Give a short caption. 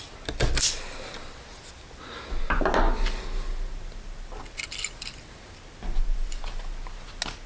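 Hand tools working a wall outlet.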